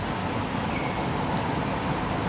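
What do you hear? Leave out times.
Outdoor wildlife ambience.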